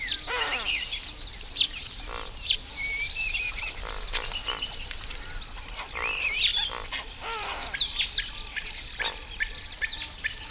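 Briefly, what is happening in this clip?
A flock of flamingos calling, with many overlapping goose-like honks following one another without pause.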